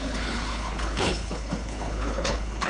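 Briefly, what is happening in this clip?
Wooden sideboard cutlery drawers being pushed shut.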